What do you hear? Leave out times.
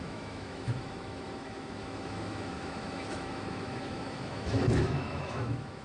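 Amada RG-80 CNC hydraulic press brake running under power.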